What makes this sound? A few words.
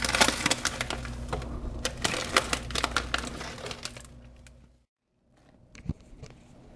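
treat pouch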